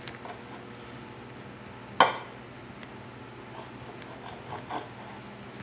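Soft handling at a glass cake plate as a cake is sawn through with a stretched elastic band, over a faint steady hum. One sharp clink of dishware about two seconds in, and a few small taps about four and a half seconds in.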